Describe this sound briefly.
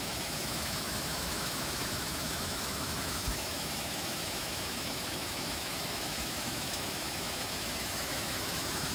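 Small creek waterfall pouring over a rock ledge into its plunge pool, heard up close as a loud, steady rush of splashing water.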